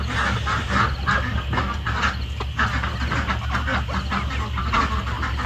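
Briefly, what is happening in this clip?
A flock of backyard hens and ducks calling, many short calls overlapping one another, over a steady low hum.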